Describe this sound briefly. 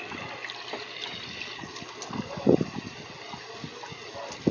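Water splashing and trickling in a tilapia tank as a hand net is worked through it, with irregular thuds and splashes.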